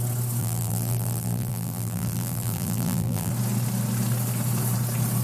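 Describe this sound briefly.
Drum-type chicken feather plucker running: its electric motor and belt drive give a steady hum while the spinning drum strips feathers from a scalded bird held against it.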